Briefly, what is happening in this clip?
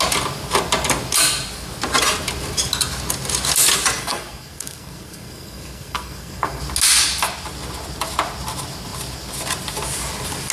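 Small clicks, ticks and scrapes of a screwdriver turning out screws from the metal and plastic chassis of an inkjet printer, with a few louder scrapes of parts being handled.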